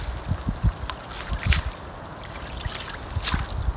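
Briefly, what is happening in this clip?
Fishing net being hauled by hand out of a hole in the ice, with water trickling and dripping off the wet mesh and scattered light clicks and knocks as the net is gathered.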